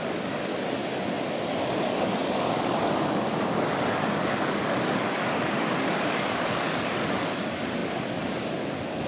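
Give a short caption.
Ocean surf washing on a sandy beach.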